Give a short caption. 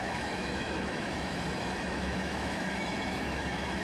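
Freight train of steel tank cars rolling past at steady speed: continuous steel wheel-on-rail noise with several steady high ringing tones over it.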